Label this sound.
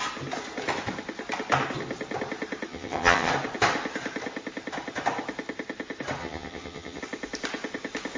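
RF meter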